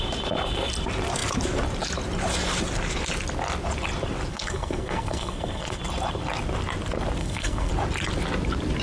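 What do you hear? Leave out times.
People eating fish and rice with their hands: chewing and biting, heard as many short wet clicks.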